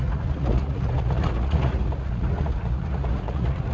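Vehicle cabin noise while driving on a rough unpaved gravel road: a steady low rumble from the engine and tyres, with scattered knocks and rattles from the bumpy track.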